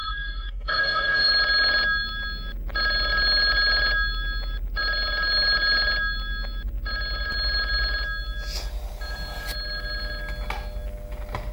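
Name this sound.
telephone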